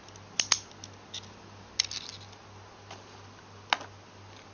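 Sharp clicks and taps of a small die-cast Tomica toy car being handled on a table: a quick double click about half a second in, a small cluster around two seconds, and a single sharp click near four seconds, over a steady low hum.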